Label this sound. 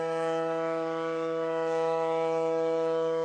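ship horn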